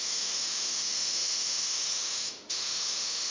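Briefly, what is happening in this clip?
Compressed-air gravity-feed spray gun hissing as it sprays a coat of reduced polyester primer.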